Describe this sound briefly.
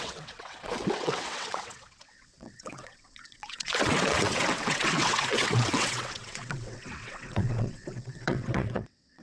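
A big hooked largemouth bass thrashing at the surface beside a kayak, throwing up water in several loud bursts of splashing as it fights the line.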